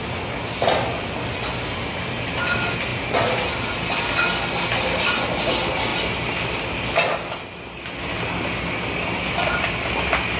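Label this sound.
wok frying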